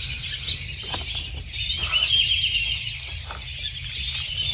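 Small birds chirping in the background, loudest about two seconds in, with a few faint clicks of a Muscovy duck's bill picking dry food pellets off concrete.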